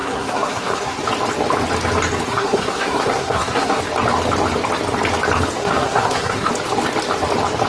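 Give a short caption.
Chicken curry boiling in a kadai: a steady bubbling with many small pops as the thin gravy boils.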